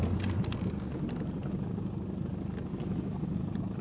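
Small boat's motor running steadily at low speed, a low even hum, with a few light clicks in the first second.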